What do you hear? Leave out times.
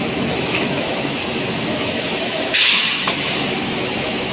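Steady rumbling background noise of a large building under construction.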